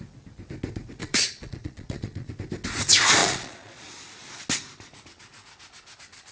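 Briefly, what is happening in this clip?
Beatboxing into a handheld microphone: deep vocal kick-drum thumps and sharp snare-like clicks in an irregular rhythm.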